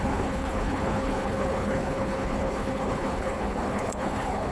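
The Antonov An-225 Mriya's six Progress D-18T turbofan engines at takeoff thrust, a steady jet roar as the aircraft climbs away just after liftoff. A brief click sounds about four seconds in.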